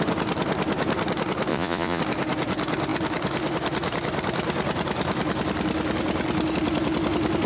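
Orsi Argo hot-bulb tractor's single-cylinder two-stroke engine running loud at full throttle under the load of a plough. Its exhaust beats out a rapid, even string of sharp pops.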